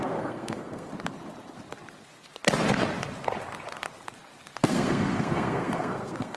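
5-inch canister aerial shells: a burst's echoing rumble fades, then a sharp boom about two and a half seconds in as the next shell lifts from its mortar tube, and a second boom about two seconds later as it bursts overhead, rumbling and echoing, with scattered sharp pops.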